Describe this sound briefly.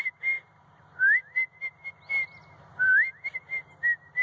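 Person whistling a cardinal-style bird call.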